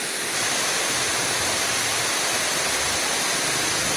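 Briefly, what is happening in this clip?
Steady rush of a large river's flowing water, an even noise with no breaks.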